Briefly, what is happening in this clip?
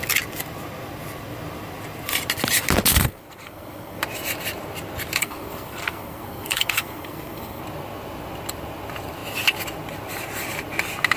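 Handling noise: scattered small clicks, scrapes and light knocks over a low steady background noise.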